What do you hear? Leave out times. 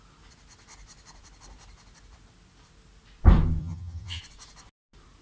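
Black felt-tip marker scratching and squeaking on paper in short strokes while drawing fur and filling in eyes.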